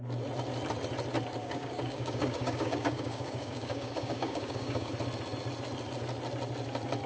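Electric sewing machine running steadily, stitching a wide zigzag seam through layered lace and fabric: a steady motor hum with rapid needle ticks. It starts a moment in and stops abruptly near the end.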